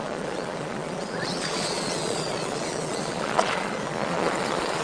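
Steady rush of running water, with high, twittering bird chirps between about one and three seconds in and a short squeak a little later.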